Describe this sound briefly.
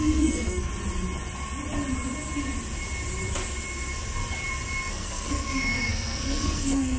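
Escalator running: a steady low mechanical hum with faint steady whine tones, heard while riding the steps up.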